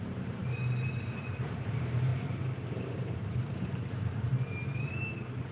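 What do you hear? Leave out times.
A vehicle engine running with a steady low rumble.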